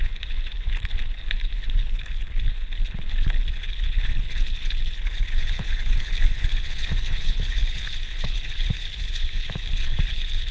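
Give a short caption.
GT Outpost Trail mountain bike rolling fast over a gravel track: a steady crackling hiss from the tyres on the stones, with many small clicks and rattles, and a low rumble of wind on the chest-mounted GoPro's microphone.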